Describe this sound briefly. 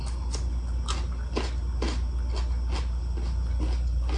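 Chewing raw cucumber.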